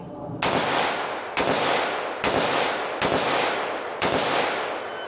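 Five rifle shots from a 12.5-inch AR-style carbine, fired about a second apart, the first just under half a second in, each followed by a short echoing tail. It is a timed five-shot string against a 3.5-second par.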